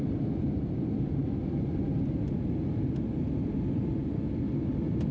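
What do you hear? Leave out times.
Steady, loud low drone inside the passenger cabin of an Airbus A320neo during the climb after takeoff: engine and airflow noise.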